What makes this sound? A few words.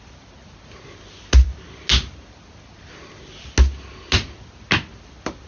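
hand pats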